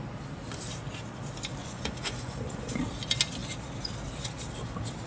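Scattered light clicks and taps of a grey plastic model-kit sprue being handled, the sharpest about three and a half seconds in, over a steady low hum.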